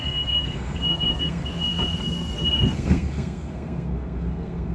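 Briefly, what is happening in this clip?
Trolleybus interior with a steady low hum.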